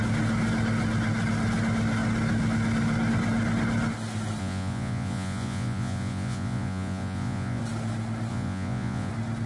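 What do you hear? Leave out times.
Small engine-driven mini rice thresher running steadily while rice is fed through it, a loud, even mechanical drone with a low hum.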